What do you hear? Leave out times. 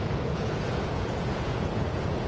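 Freight train of autorack cars rolling past, a steady rumble and clatter of steel wheels on the rails.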